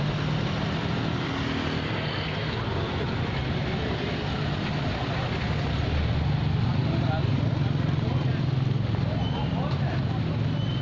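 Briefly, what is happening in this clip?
Street traffic from passing cars and motorbikes, a steady low rumble, with wind buffeting the camera's microphone.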